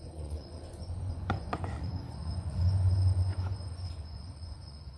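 Crickets chirping steadily in the background, with a low rumble that swells around the middle and fades, and a couple of faint clicks about one and a half seconds in.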